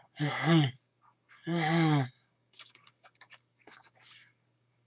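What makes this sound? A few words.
voice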